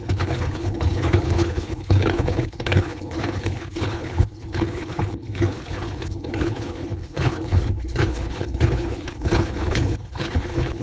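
Hands squeezing and crumbling blocks of dyed gym chalk into a heap of loose chalk powder: a dense, continuous stream of crunching and crumbly crackles.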